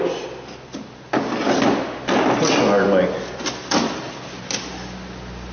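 A large wood-framed whiteboard being tilted and shifted by hand: a string of scrapes and knocks from its frame, from about one and a half seconds in until near the end.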